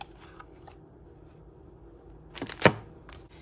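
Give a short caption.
Unboxing and packaging-handling noises: cardboard box flaps and inserts handled.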